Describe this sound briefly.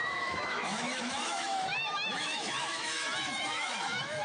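A crowd of young children shouting and cheering in a school gym, many high voices overlapping.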